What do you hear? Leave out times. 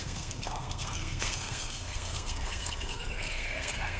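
Goats foraging in dry leaf litter, with rustling and crackling, and a few short farm-animal calls.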